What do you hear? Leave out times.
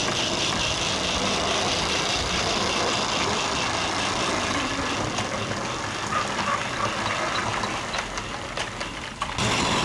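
Fleischmann 1308 model steam locomotive running along the track with its wagons, its electric motor and gearing running steadily and the wheels rolling on the rails. The sound fades a little.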